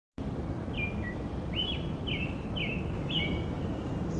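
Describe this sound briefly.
American robin singing.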